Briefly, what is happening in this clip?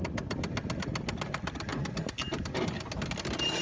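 A homemade wooden roller coaster car is hauled up its chain lift with a fast, steady clicking.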